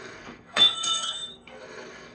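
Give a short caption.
Home multi-gym cable machine in use.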